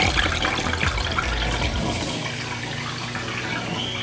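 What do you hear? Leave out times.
Drain water from an RCA 2.0 portable washing machine running out of its drain hose into a sink and down the sink drain.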